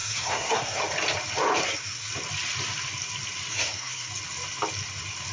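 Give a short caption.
Pigeon frying in oil in a lidded pot on a gas stove.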